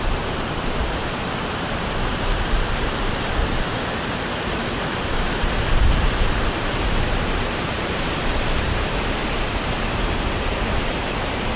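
Wind noise: a steady, even hiss with low rumbling gusts that rise and fall, the strongest about halfway through.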